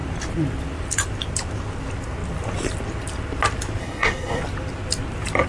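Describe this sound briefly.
Close-miked chewing and mouth sounds of two people eating soft young coconut meat, with a few scattered sharp clicks.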